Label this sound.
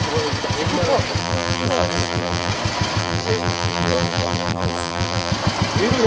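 motorcycle engine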